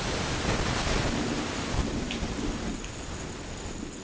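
Loud rumbling, hissing noise across the whole range, with faint, indistinct voices about halfway through.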